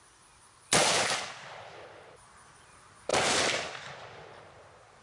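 Two gunshot reports from a .454 Casull revolver with a 2.5-inch barrel, about two and a half seconds apart, each a sharp crack that rings off over a second or so.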